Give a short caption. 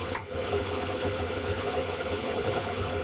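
Bosch electric kettle heating water with a steady hiss and low hum, with occasional light clinks of glass and dishes.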